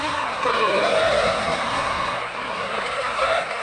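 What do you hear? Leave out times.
Brushless motors and three-blade propellers of a 5-inch FPV quadcopter whining, the pitch rising and falling with the throttle.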